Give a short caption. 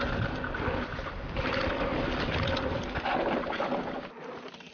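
Electric mountain bike ridden over a forest trail: a steady whine from the pedal-assist motor, with wind on the microphone and rattling from the bumpy ground.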